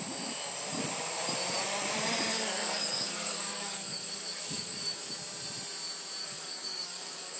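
Quadcopter's brushless motors and propellers spinning up for lift-off, the whine rising in pitch over the first two or three seconds, then a steady buzzing whine as it hovers, with gusty low rumbles underneath.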